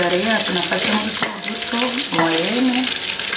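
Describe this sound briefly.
Beef shank pieces frying in oil in an aluminium pot, sizzling steadily, while a wooden spatula stirs and scrapes them, with scattered clicks of the spatula on the pot. A wavering pitched sound comes and goes several times over the sizzle.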